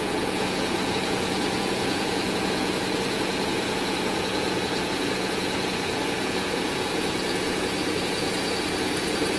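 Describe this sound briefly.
Cummins ISC 8.3-litre diesel engine of a 2001 Nova Bus RTS transit bus running at a steady engine speed, a constant hum with no revving.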